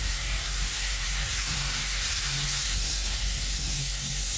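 A bath bomb fizzing as it dissolves in a bowl of water, giving off a steady, even hiss.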